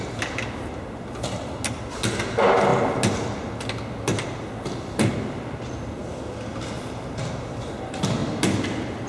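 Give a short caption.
Irregular sharp clicks and taps of blitz draughts play.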